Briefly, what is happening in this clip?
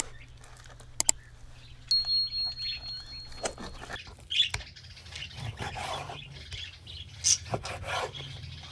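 Kitchen knife cutting raw lamb on a wooden cutting board, with scattered sharp taps of the blade against the board. Small birds chirp in the background.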